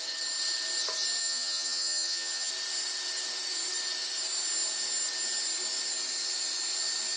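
Croma hand-held hair dryer running, blowing a steady rush of air with a thin steady whine; it stops abruptly near the end.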